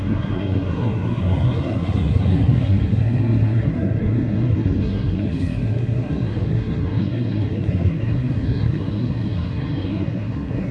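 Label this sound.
freight train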